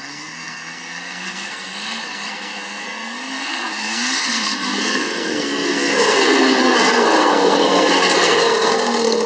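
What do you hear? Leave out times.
Arctic Cat Wildcat 700 snowmobile's two-stroke engine revving up and down as it is ridden away.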